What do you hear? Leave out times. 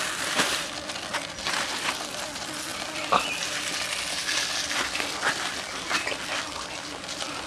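Whole frog sizzling on a green-stick grill over charcoal.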